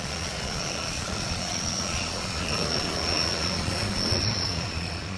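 G-scale model train (USA Trains New York Central PA-1/PB-1 set, run on analog power) rolling past on garden track: wheels rumbling on the rails under a steady high whine. It grows louder as the passenger cars pass, about three and a half to four and a half seconds in, then eases.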